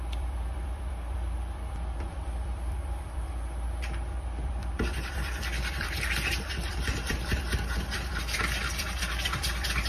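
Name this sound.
spoon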